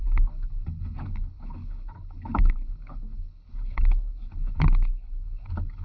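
Sea water slapping and splashing against a small outrigger boat's hull and bamboo outrigger, in irregular splashes over a steady low rumble.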